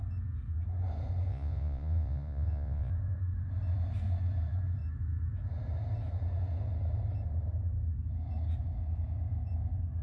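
Horror soundtrack drone: a steady deep rumble, with a hazier mid-pitched swell pulsing about every two seconds and faint high pings above it.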